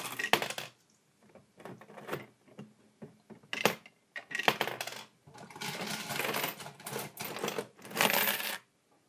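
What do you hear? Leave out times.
Coins being fed quickly into a homemade Lego coin pusher, clinking and clattering as they drop onto the pile of other coins and plastic bricks.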